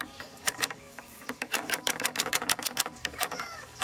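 Rapid, irregular clicking and ticking of metal pliers working on a bamboo rod, with short pauses between runs of clicks.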